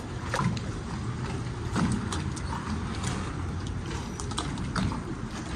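Marina ambience beside a moored yacht: a steady low rumble with scattered light clicks and knocks, several of them a little louder, about a second and two seconds in.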